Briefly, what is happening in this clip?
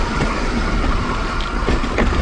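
Mondraker Foxy RR enduro mountain bike riding down a dirt trail: tyres rolling and scrabbling over dirt and rocks, with a steady stream of rattles and knocks from the bike over rough ground, under wind noise on the microphone.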